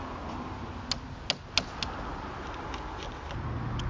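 A steel wood chisel paring thin chips from a hinge mortise in a solid oak door edge: three sharp clicks between one and two seconds in, then a few fainter ticks.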